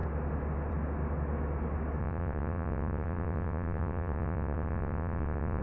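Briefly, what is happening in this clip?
Deep, steady drone of an Airbus A320 cabin in flight: engine and airflow noise heard from a window seat over the wing, unchanging in level and pitch.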